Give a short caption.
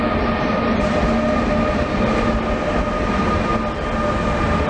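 InterCity train of ÖBB passenger coaches, hauled by a Taurus electric locomotive, rolling along the platform.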